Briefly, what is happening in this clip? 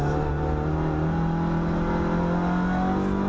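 Citroën AX GTI rally car's engine heard from inside the cabin, driven hard.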